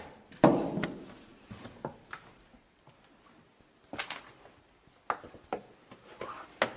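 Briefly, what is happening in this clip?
Doors knocking and banging in a bare room: about a dozen separate thuds and clatters at uneven intervals.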